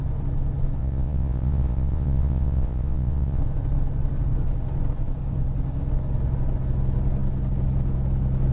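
Peterbilt 379 semi truck cruising at road speed: a steady low drone of engine and road noise.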